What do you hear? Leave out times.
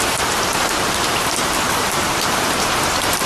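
Steady rain falling, an even hiss with many separate drops ticking sharply through it.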